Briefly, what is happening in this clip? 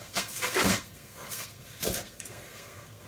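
Objects being handled and moved: a few short knocks and scuffs.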